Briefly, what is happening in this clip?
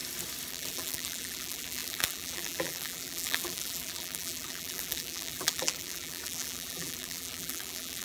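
Minced garlic and chopped onion frying in oil in a nonstick pan: a steady sizzle with scattered ticks and scrapes from a wooden spatula stirring.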